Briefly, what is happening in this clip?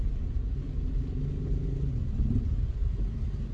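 Car driving in city traffic.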